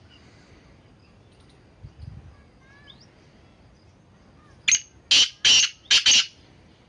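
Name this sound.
black francolin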